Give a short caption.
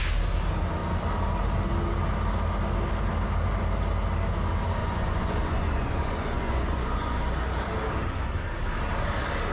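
Semi truck's diesel engine running as the truck is manoeuvred into a parking spot, its pitch shifting now and then.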